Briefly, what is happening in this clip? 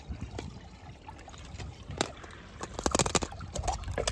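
Water trickling and sloshing as wet toy cars and a plastic capsule are handled over a plastic bowl.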